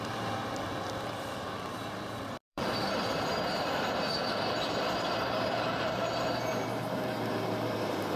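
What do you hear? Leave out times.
Diesel engine of a John Deere 2454D tracked log loader running steadily while its grapple handles logs, with high whining at times and logs knocking.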